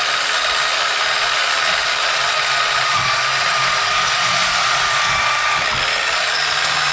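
Bauer 10-amp deep-cut variable-speed portable band saw running and cutting through a PVC pipe. The sound shifts about five and a half seconds in, a thin high whine giving way to a steady low hum as the blade runs free.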